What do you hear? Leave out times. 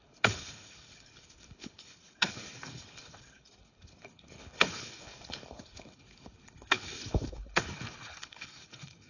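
Axe blows chopping into a tree trunk.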